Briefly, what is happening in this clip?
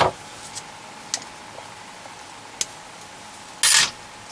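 Small plastic RC-car gear housing and screwdriver being handled and worked apart.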